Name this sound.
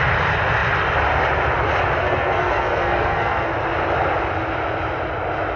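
jet airliner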